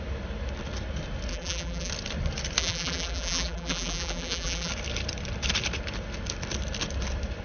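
Small clear plastic zip-lock bag crinkling in the hands as it is opened and the spare parts are shaken out, in irregular crackly bursts with one sharp click about two and a half seconds in.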